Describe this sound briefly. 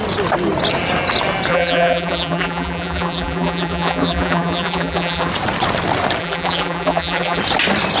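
Hooves clopping among livestock.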